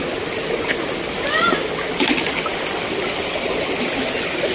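Shallow forest stream running over rocks, with a sharp knock about two seconds in and a few short bird chirps.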